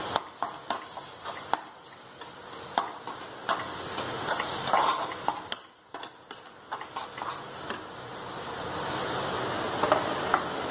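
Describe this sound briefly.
A spatula stirring onion-tomato masala in a frying pan, with repeated clicks and scrapes against the pan over a low sizzle of frying.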